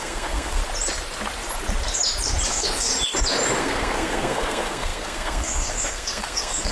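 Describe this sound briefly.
Sea water washing and lapping steadily, with short clusters of high bird chirps now and then.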